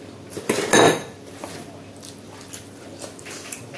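A dish knocked once with a ringing clink about a second in, just after a softer knock, then faint small sounds of fingers mixing rice on a plate.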